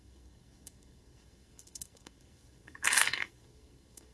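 Glass mancala stones clicking now and then as they are dropped into the pits of a wooden board. A short, louder clatter of stones comes about three seconds in.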